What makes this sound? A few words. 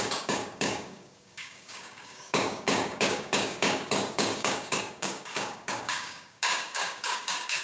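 hammer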